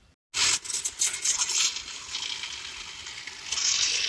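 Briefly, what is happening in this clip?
Table-mounted circular saw cutting through a wooden board.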